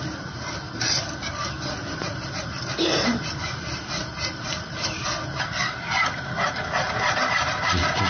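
Wire whisk scraping and clicking around a nonstick frying pan of thickening milk pudding, in a run of quick strokes that get busier in the second half.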